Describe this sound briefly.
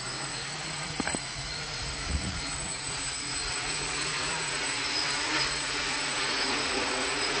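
DJI Flame Wheel quadcopter flying.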